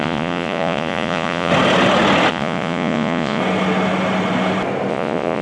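A vehicle's engine running with a steady low hum under outdoor noise. The sound changes abruptly about two and a half seconds in and again near the end.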